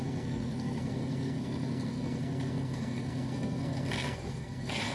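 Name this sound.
car engine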